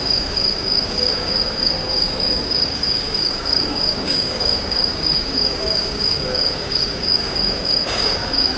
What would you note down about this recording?
a cricket got inside one of the airport halls. passengers waiting for their luggage.